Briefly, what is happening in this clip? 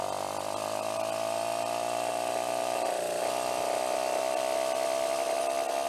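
Small gas engine of a homemade motorized bicycle running while the bike is ridden.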